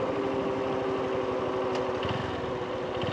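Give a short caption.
Motorbike engine running while riding, its pitch slowly rising and falling with the throttle, over a steady rush of wind.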